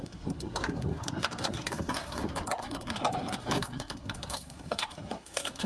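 Wind buffeting the microphone, with footsteps crunching on gravel and many crackling clicks throughout.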